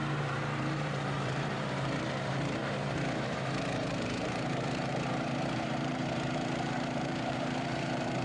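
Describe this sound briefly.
Honda HSS1332ATD two-stage track snowblower running steadily, its single-cylinder GX390 engine under load while the auger and impeller clear and throw wet snow.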